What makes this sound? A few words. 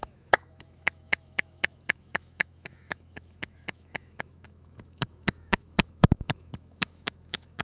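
hand slaps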